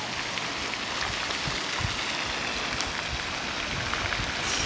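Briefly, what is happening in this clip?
Water splashing and lapping as a person swims through a cold pond, a steady rain-like wash.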